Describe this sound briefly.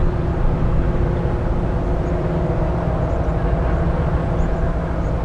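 Steady low drone of ship and tugboat diesel engines, with a faint even hum above the rumble.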